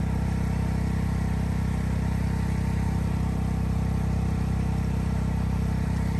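A motor-driven machine running steadily at a constant speed: a loud, even, low hum with a fine regular pulse and no change in pitch.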